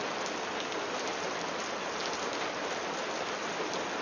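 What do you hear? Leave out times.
Steady, even rain: a dense unbroken hiss with faint scattered drop ticks.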